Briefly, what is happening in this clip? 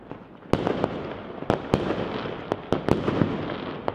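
Aerial firework shells bursting in a continuous display.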